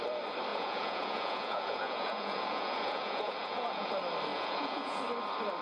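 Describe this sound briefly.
Shortwave AM broadcast of the Voice of Wilderness in Korean on 7375 kHz, heard through a Sony ICF-2001D receiver's speaker: a voice talking in Korean under steady static and hiss, with the thin, narrow-band sound of AM shortwave reception.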